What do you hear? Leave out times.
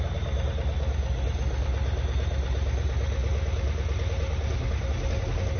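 1956 Studebaker Golden Hawk's V8 engine idling steadily with the hood up, a low, even running sound.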